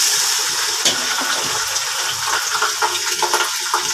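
Wet, freshly drained boiled rice hitting hot ghee in a pot and sizzling loudly, the sizzle starting suddenly as the rice goes in and holding steady.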